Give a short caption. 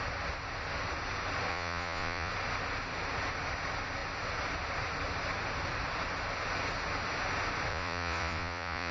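Steady running noise heard inside an R68A subway car in motion: the rush and rumble of the moving train.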